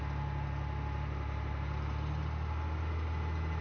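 Farm tractor engine running steadily, heard from the open operator's seat as the tractor drives across the field, with a slight change in its note about three seconds in.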